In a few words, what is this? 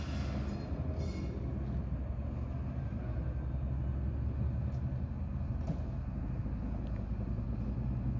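diesel locomotive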